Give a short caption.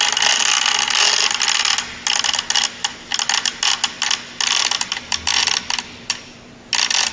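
Ratchet-like clicking and crackling: a few single clicks.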